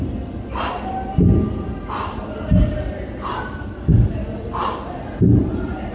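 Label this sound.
dumbbell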